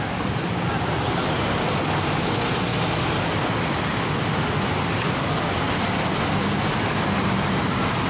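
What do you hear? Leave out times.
Steady city traffic: cars and buses passing through a busy junction over a continuous low city rumble.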